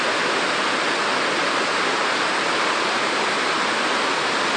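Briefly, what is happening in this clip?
Swollen, muddy mountain river rushing through rapids over boulders.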